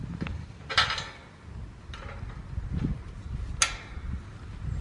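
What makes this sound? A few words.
wrench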